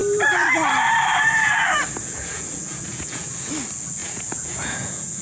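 A rooster crowing once, one call of about two seconds at the start that rises, holds and falls away, over a steady high-pitched insect buzz.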